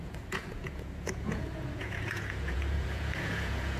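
Small hands pressing and patting a lump of Play-Doh against a plastic tub lid on a table: soft handling sounds with about four light taps roughly a second apart.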